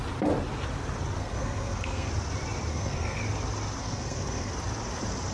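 Steady high-pitched drone of insects over a low hum, with one sharp click about half a second in and a faint short chirp near three seconds.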